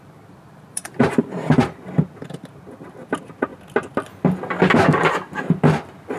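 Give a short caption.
Handling noise of small metal lathe parts on a workbench: the Unimat SL's saddle and round steel bed rails being moved by hand, giving irregular clicks, light knocks and rubbing.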